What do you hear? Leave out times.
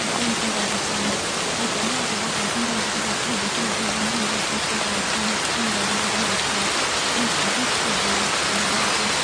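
Steady rain sound: an even hiss of falling rain, with a faint low wavering tone underneath that comes and goes.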